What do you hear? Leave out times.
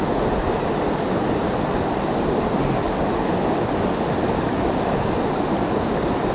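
Steady rush of a fast-moving creek running as white water.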